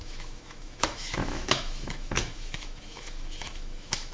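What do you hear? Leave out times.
A stack of trading cards being flipped through by hand, with irregular soft clicks and flicks as the cards slide and snap against one another.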